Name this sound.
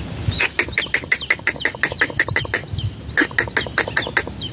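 bird nestlings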